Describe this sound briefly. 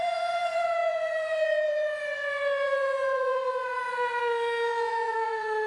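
Erick 2 hp fire siren sounding a steady full-alert tone on one held pitch.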